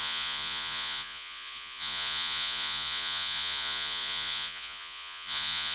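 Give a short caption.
A strip of sandpaper pulled back and forth, shoe-shine fashion, across the back strap of a Beretta 92FS aluminium-alloy frame held in a vise, smoothing the filed-down grip.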